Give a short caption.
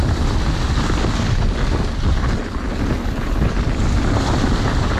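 Orbea Occam mountain bike riding down a leaf-covered forest trail: knobby tyres rolling over dry leaves and dirt, with frequent rattles and knocks from the bike over bumps. Wind buffets the camera microphone with a steady low rumble.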